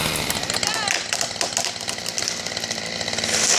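Two-stroke chainsaw idling low after a felling cut, with a run of sharp cracks about a half to one and a half seconds in and a rushing swish near the end as the notched tree goes over.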